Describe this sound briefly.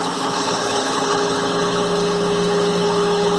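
Tramp oil separator running steadily: its centrifuge spinning at about 10,000 RPM with the suction pump motor drawing coolant, giving a constant mechanical hum with several steady tones.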